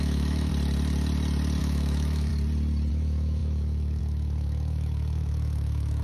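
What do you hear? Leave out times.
Can-Am Maverick X3's turbocharged three-cylinder engine running at idle through a freshly fitted Joy Designs aftermarket exhaust, just after startup.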